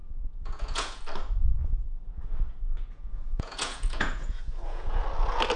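Homemade chain reaction machine running: several separate bursts of clattering and rattling from household objects knocking and sliding, with lighter knocks in between.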